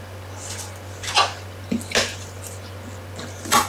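Double-sided tape and paper being handled and pressed down on a table: a few short, soft crackles and taps, about one and a half seconds in, twice just after two seconds, and again near the end.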